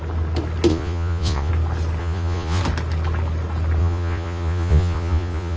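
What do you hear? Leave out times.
Spaghetti boiling in water in a deep frying pan, a steady bubbling.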